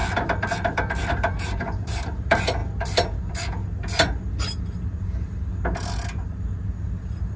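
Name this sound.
ratchet wrench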